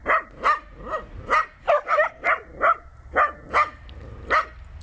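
Puppy yapping over and over in short, sharp barks, about two a second.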